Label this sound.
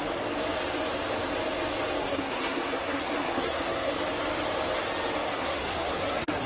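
strainer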